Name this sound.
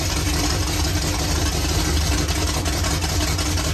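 truck engine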